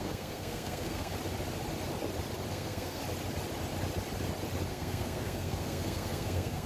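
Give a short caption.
Passenger river boat underway, heard from on board.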